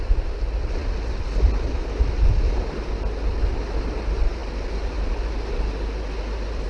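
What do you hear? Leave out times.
Wind buffeting the camera's microphone in gusts, a low rumble that rises and falls over a faint steady hiss.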